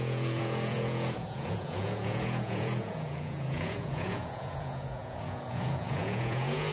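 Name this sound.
truck engine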